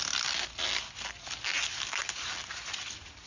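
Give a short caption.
Dry corn leaves and husk rustling and crackling as an ear of green corn is pulled and snapped off its stalk.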